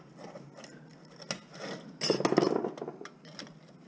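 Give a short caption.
Small metal parts clinking, clicking and scraping as a scrap component is worked apart by hand with tools. The clatter is irregular.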